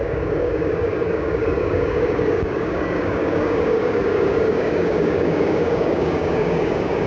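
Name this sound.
train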